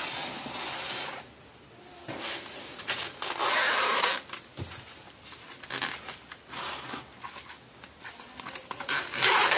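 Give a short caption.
Zipper on a padded fabric bottle bag being pulled open in several separate faint pulls.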